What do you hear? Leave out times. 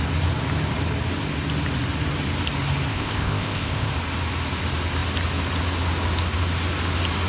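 Car cabin noise while driving in the rain: a steady low engine and road rumble under an even hiss of rain and wet road, with a few faint taps of drops.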